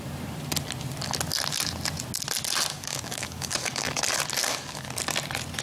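Foil wrapper of a 2010 Topps Chrome baseball card pack being torn open and crinkled by hand: a run of sharp crackles starting about half a second in.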